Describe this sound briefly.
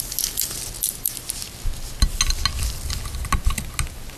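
A stainless steel link-bracelet watch handled in gloved hands: a long run of sharp metallic clicks and clinks from the bracelet links and clasp.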